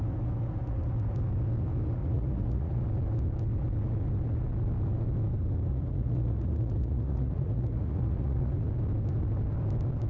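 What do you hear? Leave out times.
Steady, loud low rumble picked up by an outdoor nest camera's microphone, with faint scattered clicks.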